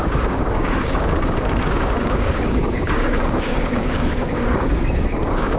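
Mountain bike rolling fast down a dirt trail: steady wind rush on the microphone over the noise of the tyres on dirt, with a few faint clicks and rattles.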